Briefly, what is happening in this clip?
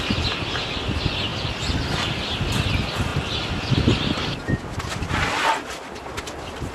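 Rustling and light knocking as pinecones and sprigs are pushed in among the branches and into a woven basket around a potted Christmas tree, with birds chirping high and faint.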